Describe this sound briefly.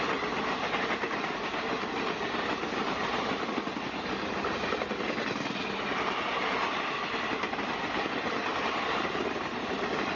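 Indian Railways express train, hauled by an electric locomotive, passing at full speed.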